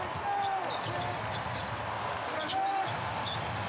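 Basketball being dribbled on a hardwood court during play, with a few short, distant calls from voices on the court over a steady low arena background.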